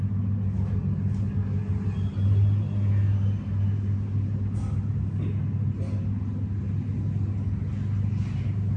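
A steady low mechanical hum with a few faint light clicks over it.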